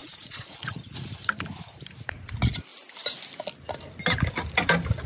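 Steel spoon scraping and clinking against a steel bowl as green herb paste is knocked off into a tank of water, with a few soft splashes. The clinks are sharpest and most frequent about four to five seconds in.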